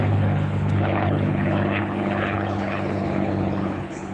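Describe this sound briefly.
Cessna 182S Skylane's six-cylinder Lycoming IO-540 engine and propeller running as the plane flies overhead.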